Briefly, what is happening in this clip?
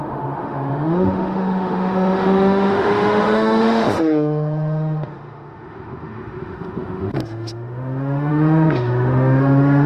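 Turbocharged VW Group hot hatches with iPE aftermarket exhausts accelerating hard past. The exhaust note climbs in pitch through each gear and drops sharply at the upshifts, over several runs, with a short crack at some shifts.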